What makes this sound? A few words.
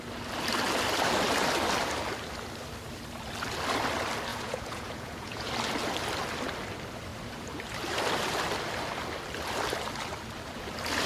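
ocean waves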